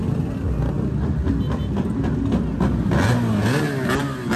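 Motorcycle engines running and revving, their pitch rising and falling, busier and louder in the second half.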